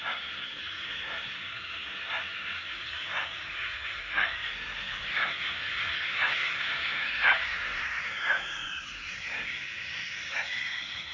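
Sound-equipped model of RENFE steam locomotive 240-2213 running past: a steady steam hiss with a sharp chuff about once a second, growing louder as it passes and easing off near the end.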